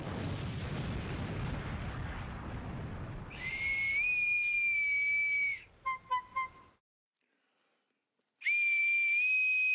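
A loud rumbling boom that lasts several seconds, with a long shrill whistle blast over it. Three short toots follow, then a short silence and a second long, steady whistle blast near the end.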